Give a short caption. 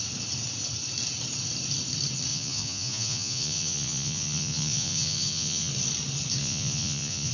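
Small electric drive motors of line-follower robots whining steadily at a high pitch, with a low hum underneath, the whine swelling and easing slightly as the robots steer along the line.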